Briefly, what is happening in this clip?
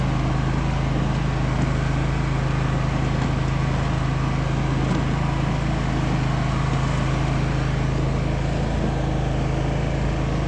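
Engine of a 16 hp Simplicity lawn tractor running at a steady speed while the tractor is driven along.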